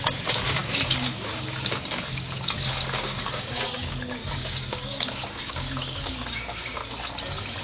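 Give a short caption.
Water pouring and splashing in a plastic basin as a dog is washed, with many small irregular splashes throughout.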